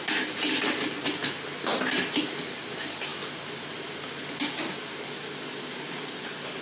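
A handheld can opener being worked on a tin can: a quick run of short clicks and taps over about two seconds, then one more click a couple of seconds later.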